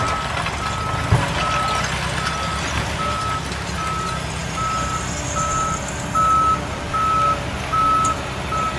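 Backup alarm of a Cat 988K XE wheel loader beeping as the loader reverses: one steady tone repeating evenly, just under two beeps a second, stopping shortly before the end. Under it is the low, steady running of the heavy machines' diesel engines.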